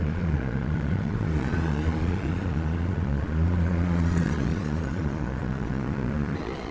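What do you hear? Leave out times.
Road traffic: car engines running as vehicles pass.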